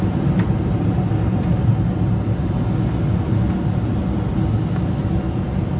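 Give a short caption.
Boeing 747-400 heard from the cabin over the wing during the landing rollout: engines in reverse thrust and the rumble of the rolling jet.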